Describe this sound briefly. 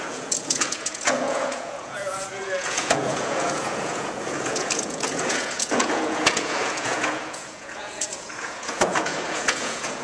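Busy skate-park din: indistinct background voices and skateboards rolling and clacking, with many sharp knocks.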